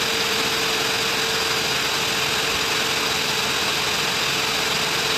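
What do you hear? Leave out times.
Steady drone of running machinery, an even noise with a constant hum that does not change.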